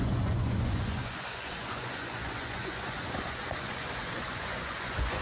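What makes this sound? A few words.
running water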